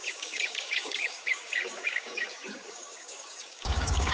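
Birds chirping, a quiet run of short, quick chirps over a faint steady high tone. Near the end it cuts abruptly to a steady low rumble of background noise.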